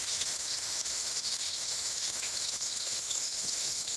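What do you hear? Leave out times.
Onion bhajis deep-frying in hot oil: a steady hiss of sizzling with small crackles.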